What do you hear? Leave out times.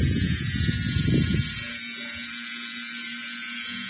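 Electric tattoo machine buzzing steadily as the needle works into the skin of a leg.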